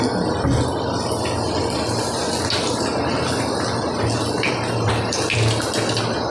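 Batter-coated potato slices deep-frying in oil on a low flame, a soft steady sizzle. A few light clicks and a knock about half a second in come as a slotted steel spoon works the fritters in the pan.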